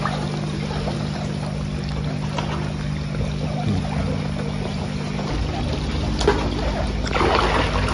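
A steady low hum with a few faint clicks, then, from about seven seconds in, a hooked freshwater pomfret (bawal) splashing at the water surface.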